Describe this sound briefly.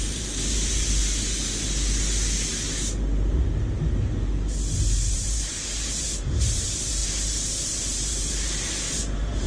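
Compressed-air gravity-feed paint spray gun hissing as it sprays paint, in long passes broken by several short pauses.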